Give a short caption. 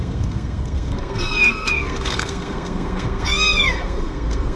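Young kittens meowing.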